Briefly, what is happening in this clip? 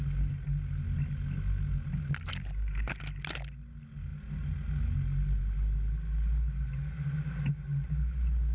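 Vehicle engine running steadily as it drives along a wet, muddy dirt track, a dense low rumble throughout.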